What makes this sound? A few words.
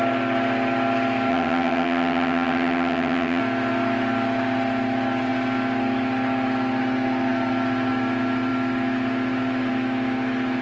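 tea harvester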